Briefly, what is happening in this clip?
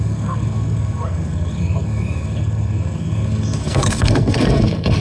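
A few short honking bird calls over a steady low hum.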